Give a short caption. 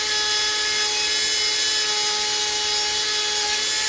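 Small electric power tool sanding tulsi wood beads, its motor running with a steady whine.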